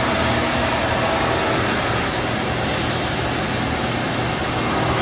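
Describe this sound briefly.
Steady hum and hiss of running machinery, with a constant low drone and a few faint steady tones.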